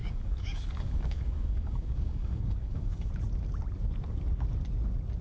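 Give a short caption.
Wind buffeting the microphone as a loud, steady low rumble.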